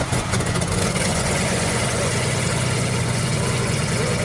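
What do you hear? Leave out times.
Snowmobile engine running loudly with a rough, steady drone.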